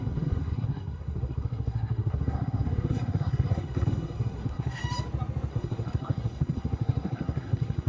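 Small motorcycle engine of a Filipino tricycle running under way, a fast, even low pulsing heard close from the sidecar. A brief high-pitched tone sounds about five seconds in.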